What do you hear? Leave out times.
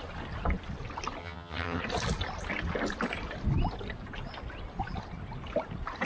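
Choppy river water splashing and slapping against the hull of a Northstar solo canoe running through a riffle: many small, irregular splashes over a steady rush of moving water.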